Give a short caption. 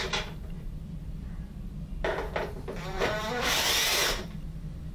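Cordless drill-driver with a long Phillips bit running in short bursts, its motor spinning up each time, as it backs screws out of a washer's sheet-metal back panel.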